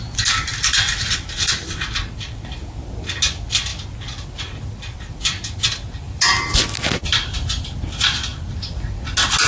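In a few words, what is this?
nut and bolt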